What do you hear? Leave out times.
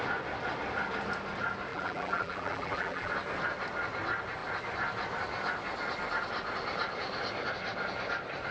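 O-scale model trains running on a layout: a steady whir of electric motors and gearing with the fast clicking of wheels over the track.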